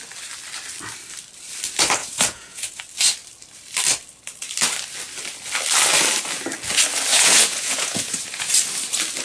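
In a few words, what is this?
plastic packaging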